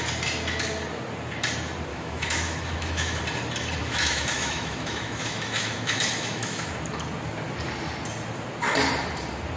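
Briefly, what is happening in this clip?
Stainless steel telescopic fence being handled: its metal slats and end fittings slide and clink against each other in irregular clicks and scrapes.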